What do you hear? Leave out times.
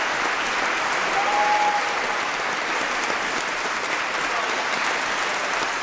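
A large audience applauding steadily after a performance.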